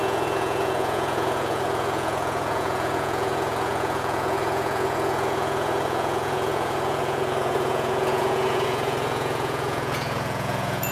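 Small petrol engine running steadily under load, driving a chili grinding mill that is milling fresh chilies into paste.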